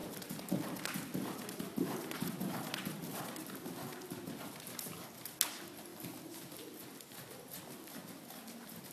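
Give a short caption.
Hoofbeats of a horse trotting on the soft sand footing of an indoor arena, coming as faint, irregular thuds.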